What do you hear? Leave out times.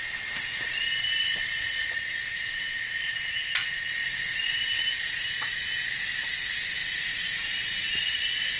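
Steady high-pitched drone of rainforest insects, with a few sharp knocks from a long bamboo pole being handled.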